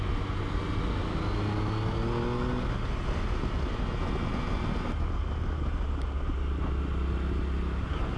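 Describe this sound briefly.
Motorcycle engine running under way, its pitch rising several times as the rider accelerates out of bends, over a steady rush of wind noise.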